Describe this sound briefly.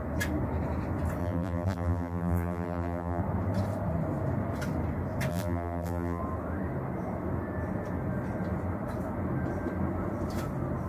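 Steady outdoor rumble of distant traffic, with occasional light clicks.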